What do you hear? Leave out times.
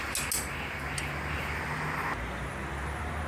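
Sharp clicks and taps from hands and tools working on engine-bay parts.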